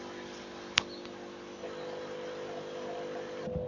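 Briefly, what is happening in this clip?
Steady electric hum of aquarium air pumps driving the tanks' sponge filters.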